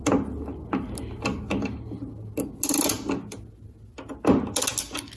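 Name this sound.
handling noise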